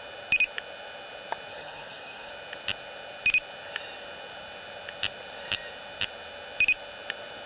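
LTI Ultralyte 100 LR laser speed gun beeping as it fires three shots: three short double beeps about three seconds apart, over a steady hiss and hum with scattered faint clicks.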